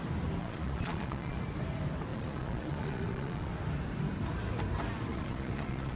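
Steady low rumble of city street traffic, with a few sharp clicks or taps; the loudest comes about half a second in.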